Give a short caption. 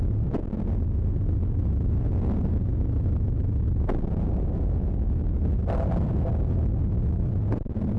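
A continuous, very loud, distorted low rumble.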